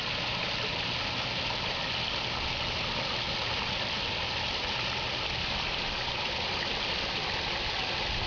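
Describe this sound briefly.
Steady rushing and splashing of water falling into a garden pond.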